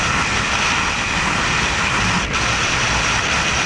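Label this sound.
wind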